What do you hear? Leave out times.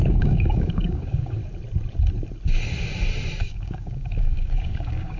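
Scuba diver breathing underwater through a regulator.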